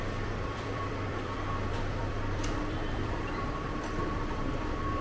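Steady mechanical drone with a low hum and a thin high tone above it, and a light click partway through.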